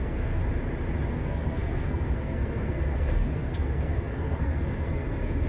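Heavy truck's diesel engine idling steadily, a low rumble heard from inside the cab.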